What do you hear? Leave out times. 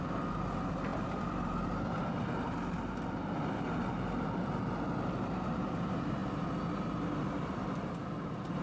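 JCB backhoe loader's diesel engine running steadily as the machine works.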